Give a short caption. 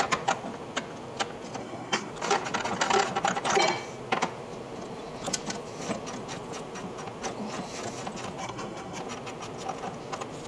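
Socket ratchet clicking in quick runs as a 14 mm nut on a snowmobile engine is wound off.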